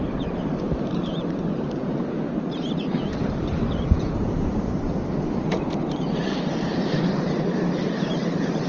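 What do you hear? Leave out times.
Steady wind and lapping sea water along a rocky shoreline, with faint scattered bird chirps and a few light clicks.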